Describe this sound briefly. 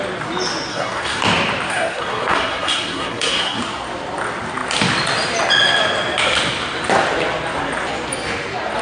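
Table tennis balls being hit and bouncing on tables across a large hall: sharp clicks come irregularly throughout, mixed with short high squeaks and the murmur of voices.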